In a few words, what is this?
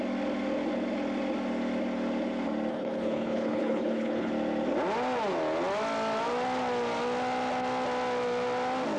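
motorcycle engine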